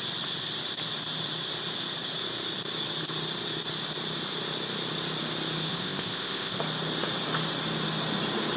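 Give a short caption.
Steady high-pitched drone of forest insects.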